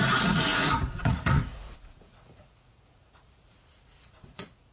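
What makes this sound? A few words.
sharpening stone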